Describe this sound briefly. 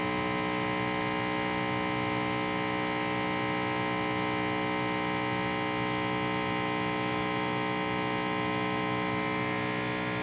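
Electric water pump running steadily, a bit noisy, as a hum made of many steady tones while it feeds a hand-held spray wand.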